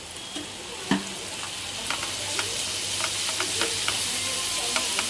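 Onion and spice masala frying in mustard oil in a non-stick pan, sizzling after a splash of water, while a spatula stirs and scrapes it with many small clicks. A sharp knock about a second in, and the sizzling grows louder about two seconds in.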